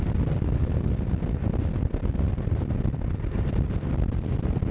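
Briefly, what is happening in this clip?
Off-road motorcycle engine running at a steady pitch.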